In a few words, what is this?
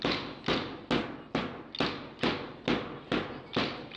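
dumbbells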